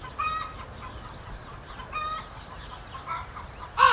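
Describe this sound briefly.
A crow cawing a few times in short separate calls, low in level.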